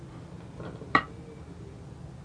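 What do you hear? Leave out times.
A few faint clicks and clinks of tableware, a spoon against a dish.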